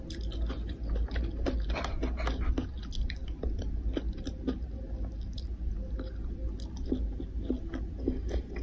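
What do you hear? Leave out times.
Close-up chewing of crunchy food, mouth closed.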